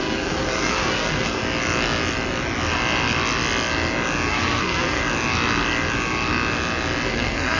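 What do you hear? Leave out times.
Corded electric dog grooming clippers running steadily as the blade shaves a poodle's curly coat.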